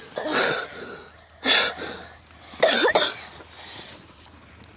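A boy coughing, with short vocal noises: three loud bursts about a second apart, close to a clip-on microphone.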